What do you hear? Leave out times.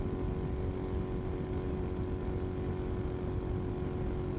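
Twin-turbo V8 of a 1600-plus-horsepower ski race boat running flat out at steady high revs, one unbroken engine note that holds its pitch.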